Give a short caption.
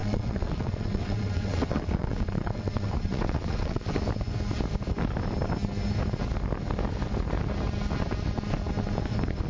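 DJI Phantom quadcopter's electric motors and propellers running with a loud, steady buzz. The pitch wavers and swells now and then as the drone manoeuvres.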